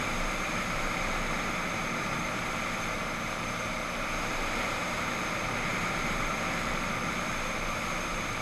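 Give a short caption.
Cessna 206 single-engine piston aircraft in flight: the engine and propeller drone steadily under a rush of air, heard from a camera mounted under the wing.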